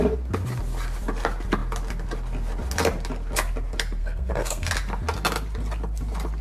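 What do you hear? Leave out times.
Cardboard packaging being handled and opened by hand.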